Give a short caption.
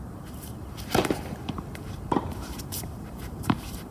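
Tennis rally.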